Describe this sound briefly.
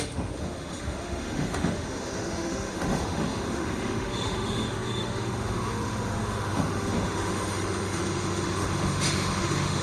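Keisei 3400-series electric train running as heard from the driver's cab as it pulls away from a station: a steady low motor and gear hum with rail and wheel noise, and an occasional click from the track.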